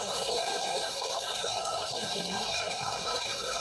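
Massey Ferguson 265 tractor's diesel engine running steadily under load while driving a wheat thresher, whose drum gives a continuous dense rattle and whir as wheat sheaves are fed in.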